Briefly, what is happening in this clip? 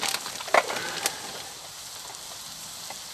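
Food sizzling in oil in a frying pan set on a grate over campfire coals, a steady high hiss, with scattered clinks and scrapes of utensils on a plate in several short clusters.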